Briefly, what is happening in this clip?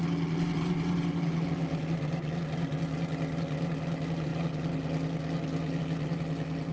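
The Ford GT GT1's Roush Yates 5.3-litre V8 race engine running steadily at idle, with no revving.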